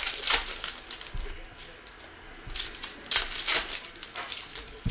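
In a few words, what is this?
card pack wrapper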